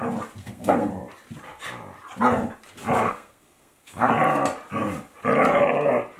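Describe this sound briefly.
Two Akita Inu dogs, a young adult and a puppy, growling and barking at each other in play.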